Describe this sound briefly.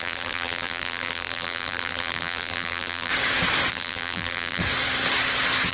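Curry sauce of coconut milk sizzling and bubbling hard in a frying pan with pieces of snow crab, as the liquid boils down and thickens. The sizzle is steady, with a few scattered small pops.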